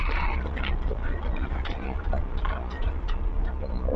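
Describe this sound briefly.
Inside a Scania G410 truck cab driving over a rough gravel road: a steady low rumble from the engine and road, with frequent irregular clicks and rattles from the cab.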